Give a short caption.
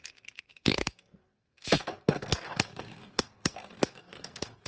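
Beyblade spinning tops in a plastic stadium.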